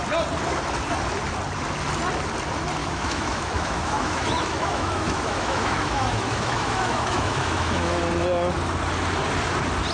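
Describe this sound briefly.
Outdoor swimming-pool ambience.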